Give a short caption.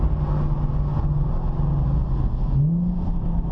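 Nissan 370Z's V6 engine heard from on board while lapping a circuit.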